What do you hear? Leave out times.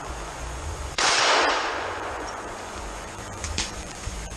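Pistol shots fired one at a time on a shooting course, with uneven gaps between them. There are four loud reports, each trailing off in an echo, and three fainter sharp cracks between the third and fourth.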